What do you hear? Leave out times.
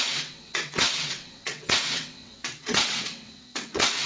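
Tacwise KDH90V pneumatic framing nailer set to single fire, driving nails one at a time into pallet boards.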